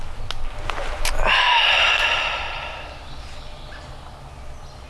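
A man takes one long, loud breath about one and a half seconds in, fading away over a second or so, between a few light clicks and rustles of movement.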